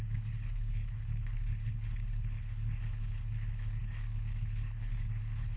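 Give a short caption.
Car engine and road noise heard from inside the cabin while driving: a steady low drone.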